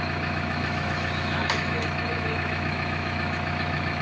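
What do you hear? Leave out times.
Engine idling steadily.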